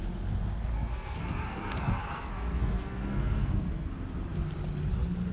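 Wind buffeting the microphone as a steady low rumble, with a hissing swell about two seconds in.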